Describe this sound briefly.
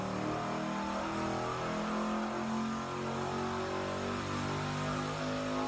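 Twin-turbo 4.8-litre LS V8 running on an engine dyno, loud, its pitch shifting up and down.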